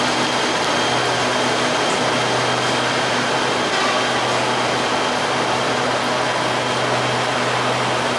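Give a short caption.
Steady blowing hum of trains standing at a station platform: the roof air-conditioning and onboard equipment of an electric train and air-conditioned coaches.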